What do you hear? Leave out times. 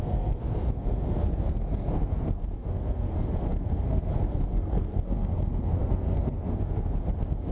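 Wind rushing and rumbling over the microphone of a 2006 Yamaha FJR1300 motorcycle riding at speed, with the bike's inline-four engine heard faintly underneath.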